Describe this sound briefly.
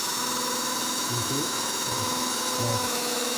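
Drill spinning an internal pipe cutter inside an old PVC drain pipe, cutting through the pipe wall below a slip-joint fitting. The motor holds a steady whine.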